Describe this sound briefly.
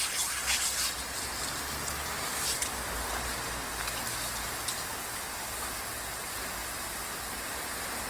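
Garden hose running, water jetting onto wet concrete with a steady hiss.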